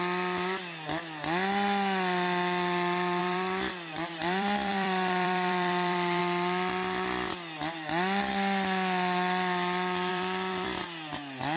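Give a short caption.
Husqvarna 281 XP two-stroke chainsaw running at full throttle, ripping lengthwise along a log to cut planks.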